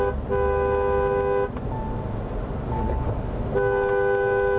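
Two-tone car horn honking three times: a short beep, then a honk of about a second, and after a pause of about two seconds a longer honk of about two seconds. A low vehicle rumble from the moving car runs under it.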